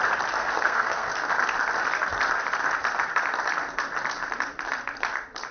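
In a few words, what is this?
audience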